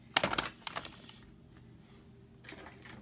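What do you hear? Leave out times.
Handling noise: irregular clicks and knocks with bursts of rustling.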